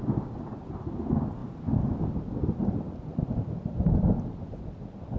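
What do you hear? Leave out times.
Thunder.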